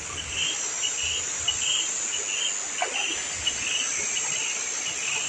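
Insects in the surrounding vegetation: a steady high buzz with a short chirping call repeating about twice a second, faint.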